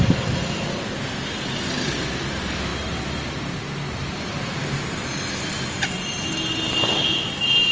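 Steady background noise, with a single click about six seconds in and a brief high-pitched squeal near the end.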